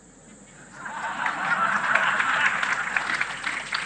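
Audience applauding, starting about half a second in, after a joke; the clapping swells and then thins out.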